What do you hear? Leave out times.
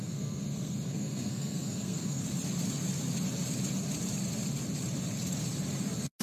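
Hail pounding on a car's roof and windshield, heard from inside the car as a dense, steady roar.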